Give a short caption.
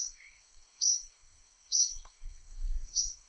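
A small bird chirping.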